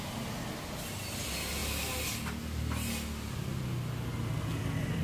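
Motor-vehicle engines running on the road, a low rumble that builds a little toward the end, with a steady hiss over it.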